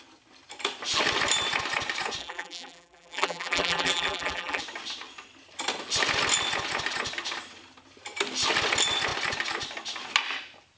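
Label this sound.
lawn mower engine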